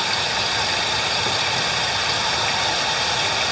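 Steady, even hiss with no distinct sounds standing out.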